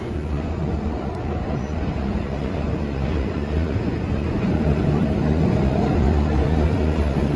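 New York City subway train running along the track through a station, a steady rumble of wheels on rails that grows louder over the first half.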